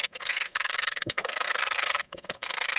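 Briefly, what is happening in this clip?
Hand ratchet clicking in quick stop-start runs as the valve cover cap bolts are wound down onto their studs.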